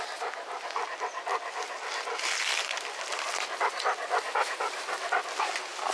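A dog panting quickly, about four short breaths a second, close by. A single sharp click cuts through a little past the middle.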